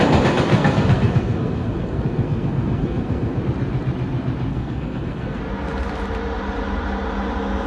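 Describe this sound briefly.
A freight train hauled by a Siemens electric locomotive passing on the rails.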